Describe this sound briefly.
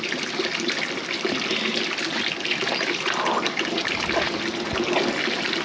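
Water poured and mixed by hand into mud for plastering a floor: continuous wet sloshing and trickling with many small splashes.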